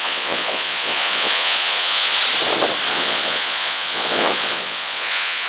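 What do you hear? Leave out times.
Wind buffeting the microphone over water rushing past the hull of a Farrier F-9AX trimaran sailing fast through rough sea, with a few short louder splashes of spray at the bow.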